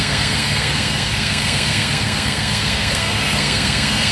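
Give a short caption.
New Holland TC56 combine harvester running steadily while harvesting rice: a constant low engine hum under the noise of the header and threshing works.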